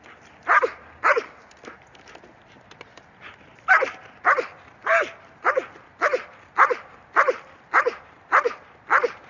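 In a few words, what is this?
dog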